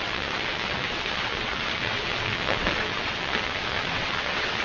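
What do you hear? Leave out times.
Steady rain falling, an even hiss with scattered sharper drops ticking through it.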